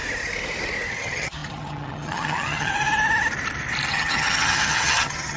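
Small 1/16-scale electric RC car running on pavement, its motor and gears whining. A steady high whine breaks off about a second in, then a wavering whine rises and falls as the car speeds up and slows down. The driver thinks the whining rear gearbox is broken.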